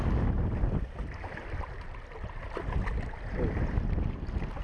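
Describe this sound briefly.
Wind buffeting the camera microphone in gusts, over small waves lapping on a rocky shoreline.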